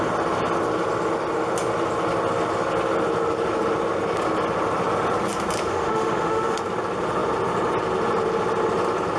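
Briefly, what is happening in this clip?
Coconut shell-removing machine running steadily, its single-blade cutter gouging the shell off a coconut pressed into its slot, with scattered sharp clicks and knocks from the shell.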